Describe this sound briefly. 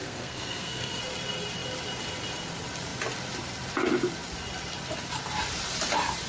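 Potatoes and spice paste sizzling in a non-stick frying pan, cooked in very little oil.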